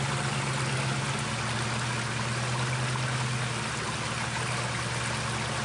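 Water running and trickling over rock in a small waterfall, with a low steady hum underneath that grows fainter about halfway through.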